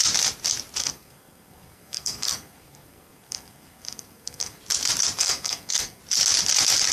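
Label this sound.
puzzle cube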